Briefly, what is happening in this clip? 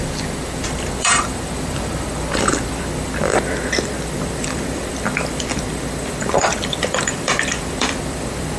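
Close, quiet eating sounds: soft chewing of sponge cake and a metal fork clicking against a ceramic plate. Sharp clinks of a spoon against a tall glass come as a strawberry latte is stirred.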